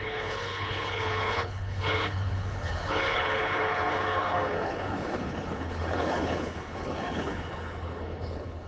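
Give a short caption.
Locomotive air horns: a multi-chime horn sounds blasts over a low engine rumble, the last three long, short, long, the pattern blown for a grade crossing. After a quieter stretch of train running noise, another loud long horn blast comes as a passenger train passes, its wheels clattering on the rails.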